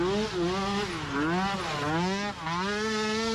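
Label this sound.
ATV engine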